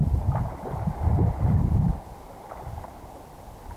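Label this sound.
river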